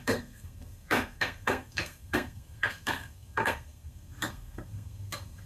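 Spoon clinking against a small bowl while stirring mashed avocado into guacamole: a quick, irregular series of light clinks that thins out toward the end.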